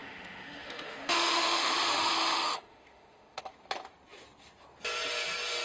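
A handheld power tool runs in one loud burst of about a second and a half, then stops abruptly. A few sharp knocks of handling follow. Another steady machine-like noise with a couple of held tones starts near the end.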